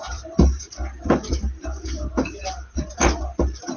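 Hands kneading soft, oiled gram-flour dough in a glass bowl: quiet, irregular squishes and light taps, the sharpest about three seconds in.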